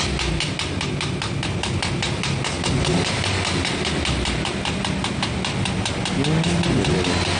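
Screwdriver blade scraping built-up dirt off a Nissan X-Trail T31 fuel pump module in quick, even strokes, about five sharp clicks a second. This is cleaning a fuel pump clogged after ten years without service.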